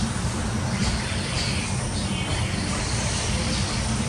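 Steady background ambience: a constant low rumble with a high hiss over it, and no clear event standing out.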